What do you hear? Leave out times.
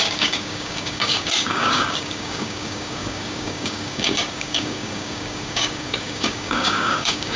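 Irregular light clicks and taps of a clear plastic CD jewel-case tray being handled.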